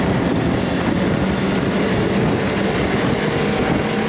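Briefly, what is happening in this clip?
A vehicle's engine running steadily while on the move, with wind noise on the microphone.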